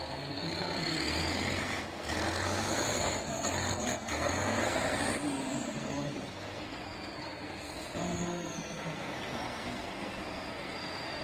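Tatra 6x6 trial truck's engine working under load as it climbs through mud, with a high whine that rises through the first half and then falls away. A few short, sharp sounds come near the middle.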